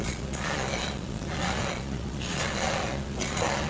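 Soft, irregular scraping and rustling of a utensil tossing moist shortcake dough in a glass mixing bowl, over a faint low steady hum.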